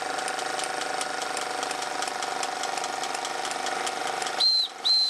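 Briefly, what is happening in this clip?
Electrically heated Wilesco D22 model steam engine running steadily, driving line shafting and belt-driven model tools, with a fast even clatter and whir.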